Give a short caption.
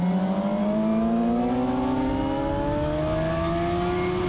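A 2006 Suzuki GSX-R750's inline-four engine at track speed, heard onboard.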